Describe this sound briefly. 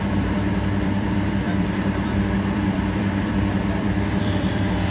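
SOUKUP Crafter window-and-door machining center running, its spindles giving a steady hum, as timber pieces are pushed through on the sliding table and machined.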